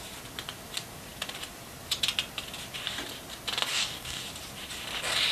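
Fingertips tapping lightly on the pages of an old book: quick, irregular clicks, with soft paper rustles now and then.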